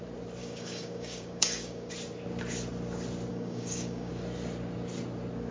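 Hands rubbed and brushed together in a series of short dry swishes, dusting off toast crumbs, with a sharp click about one and a half seconds in. A steady low hum runs underneath.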